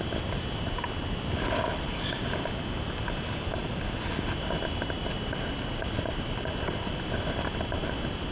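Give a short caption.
Scattered small clicks, taps and rustles of hands handling a landed lake trout and working the hooks out of its mouth, over a faint steady high whine.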